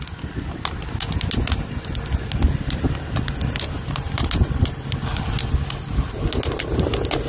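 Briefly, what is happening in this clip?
Wood fire crackling, with irregular sharp pops from the burning logs.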